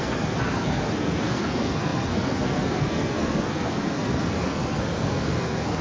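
Steady, even rush of water from heavy rain.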